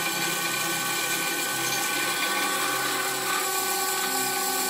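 JIB DP15VL floor drill press running, its electric motor and V-belt variator pulleys giving a steady whine while the variator lever changes the spindle speed.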